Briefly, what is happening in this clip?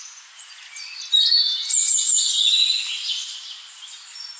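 Birds singing and calling.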